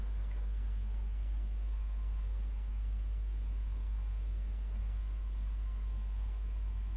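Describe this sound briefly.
A steady low hum that runs unchanged, with no distinct events.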